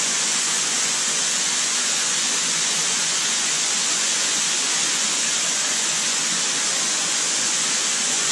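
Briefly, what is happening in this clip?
Steady, even rushing hiss.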